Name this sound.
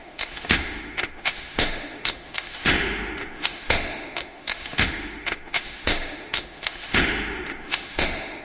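suitcase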